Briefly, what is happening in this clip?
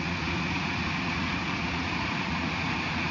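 AW6120 rice combine harvester running as it cuts and threshes standing rice: a steady engine and machinery drone that grows gradually louder as the machine comes closer.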